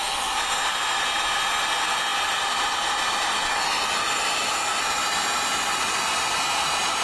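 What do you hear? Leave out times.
Electric heat gun running steadily on its 1000-watt setting: an even rush of blown air with a constant motor tone.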